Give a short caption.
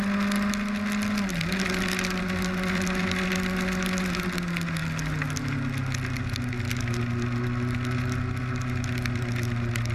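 Kawasaki Ninja motorcycle engine running at road speed.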